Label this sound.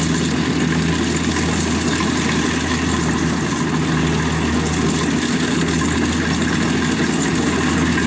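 combine harvester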